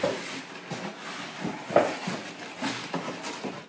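Cardboard box flaps and paper wrapping rustling and scraping as a box is opened and unpacked, in many irregular short rustles.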